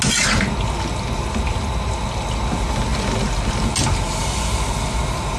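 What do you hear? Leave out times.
Rice noodles being tossed and stirred in a wok of chicken stock with a metal ladle: a steady wet slosh of the noodles in the liquid, with about five sharp clinks as the ladle strikes the wok.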